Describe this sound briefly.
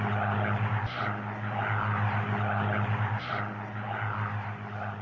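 Aircraft engines running.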